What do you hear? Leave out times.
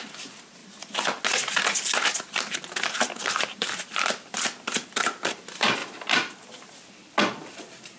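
A tarot deck with gilded edges being shuffled by hand: rapid runs of crisp card flicks and slaps, in several bursts broken by short pauses.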